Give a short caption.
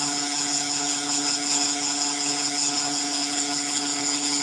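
Robotic MIG welding torch running an arc along a sheet-metal bracket: a steady, loud electric buzz.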